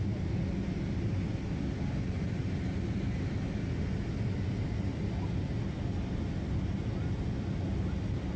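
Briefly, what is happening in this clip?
Jet airliner cabin noise in flight shortly after takeoff: the engines and airflow make a loud, steady, deep drone.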